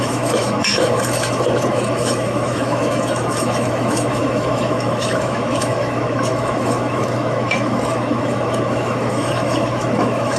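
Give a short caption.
Wooden spoon stirring a wet mix of sausage, vegetables and water in an enamel Dutch oven, with a few sharp knocks of the spoon against the pot.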